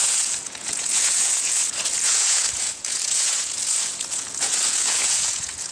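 Footsteps crunching through dry leaf litter, one step about every second.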